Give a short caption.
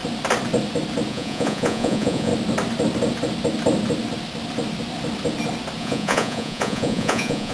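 Stirling engine unit run as a refrigerator, its mechanism giving light, irregular clicks and knocks over a steady hum.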